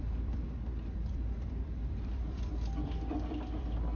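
Steady low rumble of a motorhome rolling slowly along a gravel road, heard from inside the cab. A few faint short tones come in near the end.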